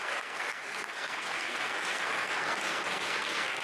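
Audience applauding: many hands clapping together at a steady level, welcoming a soloist to the stage.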